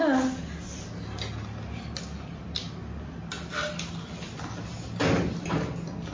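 Metal forks and spoons clicking and scraping against ceramic plates during eating, with a louder knock about four and a half seconds in. A brief voice at the very start.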